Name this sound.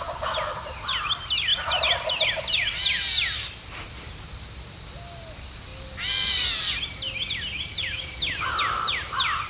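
wild turkey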